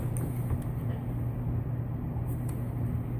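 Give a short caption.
Low steady hum with faint handling noises.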